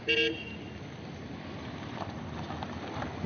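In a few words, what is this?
vehicle horn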